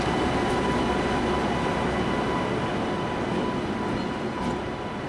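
Indian Railways electric locomotive running on the line: a steady rumble of wheels on rail with a steady high electrical whine, easing a little in loudness toward the end.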